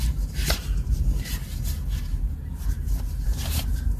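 A deck of tarot cards being shuffled and handled: faint, scattered papery rustles and flicks, over a low steady hum.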